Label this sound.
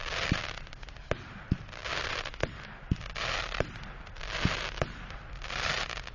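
fireworks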